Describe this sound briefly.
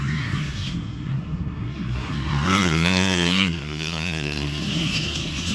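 Several motocross dirt bikes racing around a dirt track, their engines revving up and dropping back in pitch again and again as they accelerate, shift and pass, often more than one bike heard at once.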